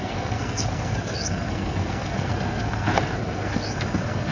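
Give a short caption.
Tractor engine running steadily under load, towing a round baler that rolls up rice straw.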